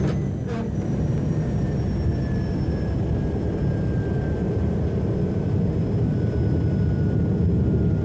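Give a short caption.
De Havilland DHC-3 Turbo Otter floatplane's turboprop engine and propeller running steadily, heard from inside the cabin during the landing on water.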